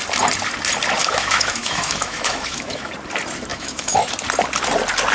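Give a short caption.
Two dogs, a yellow Labrador and a black dog, rough-playing in a shallow creek. There is water splashing under their feet and the dogs' short play noises.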